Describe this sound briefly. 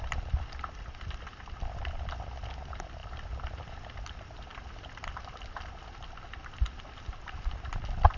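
Underwater ambience picked up by a GoPro in its housing: a steady low rumble of moving water with scattered crackling clicks throughout.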